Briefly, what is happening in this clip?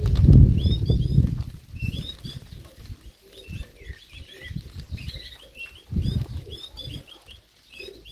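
Racing pigeons cooing.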